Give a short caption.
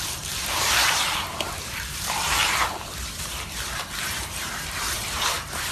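Hands squeezing and kneading wet, gritty sand-cement paste in a metal basin.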